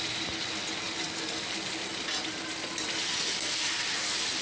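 Ginger-garlic paste sizzling as it fries in hot oil in a kadai, stirred with a metal slotted ladle. A few sharp clicks come in the second half, and the sizzle grows louder near the end.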